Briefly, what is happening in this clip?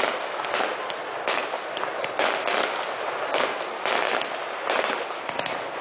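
Aerial firework shells bursting at a display.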